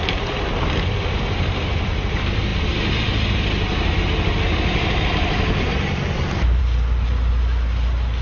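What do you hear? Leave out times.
Toyota car driving up a dirt track, with engine and tyre noise as an even rush.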